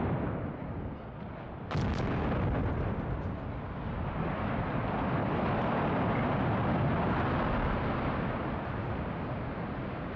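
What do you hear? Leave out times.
Explosive demolition charges going off in a series.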